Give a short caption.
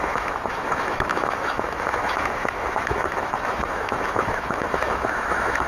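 Horse hooves walking on a tarmac lane.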